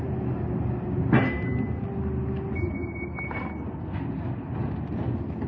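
Forklift running at a loading dock: a steady mechanical drone. There is a short clank with a falling pitch a little under one and a half seconds in, and a thin high whine for about a second after three seconds.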